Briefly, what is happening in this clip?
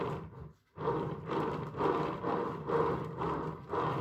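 Metal offset spatula spreading whipped cream over a sponge cake layer.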